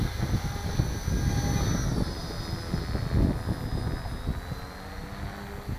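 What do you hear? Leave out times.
Radio-controlled helicopter flying at a distance: a thin high whine from its motor and rotors that shifts in pitch as it manoeuvres. Gusts of wind rumble on the microphone throughout.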